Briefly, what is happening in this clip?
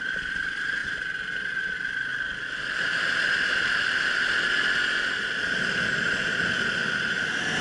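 Enduro motorcycle running while being ridden, heard from a helmet-mounted camera.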